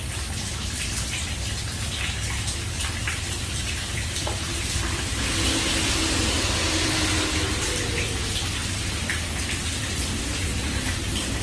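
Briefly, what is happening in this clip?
Water running and splashing steadily, with scattered small drips over a steady low hum.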